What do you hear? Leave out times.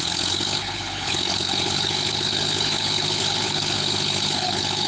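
John Deere tractor diesel engines running hard as a tractor works through soft sand.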